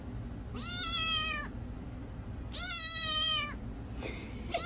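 Kitten meowing over and over: long, high meows about two seconds apart, each dropping in pitch at the end.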